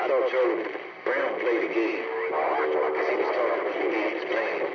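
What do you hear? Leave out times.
Galaxy CB radio receiving voices from distant stations on channel 28 through a steady hiss of static, the voices narrow and hard to make out.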